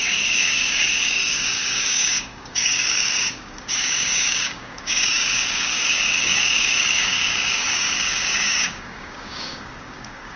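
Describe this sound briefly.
Futaba S3003 hobby servos whirring as they drive the robot arm and rover base.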